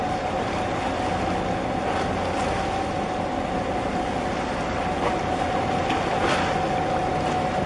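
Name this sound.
motorboat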